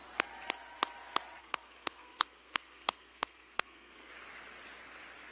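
One person's hand claps close to the microphone, a steady beat of about three claps a second that stops about three and a half seconds in. Behind it, audience applause fills a large hall and carries on to the end.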